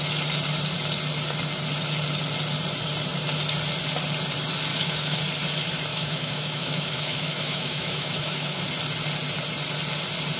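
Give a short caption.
Chicken thighs frying in oil in a non-stick pan: a steady sizzling hiss over a steady low hum.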